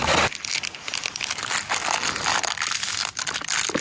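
Plastic fruit-snack wrapper crinkling as it is handled and opened, in many small irregular crackles.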